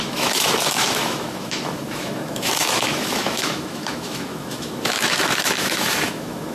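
Plastic bag of shredded cheese crinkling as it is tilted and shaken out, in three short bursts of about a second each.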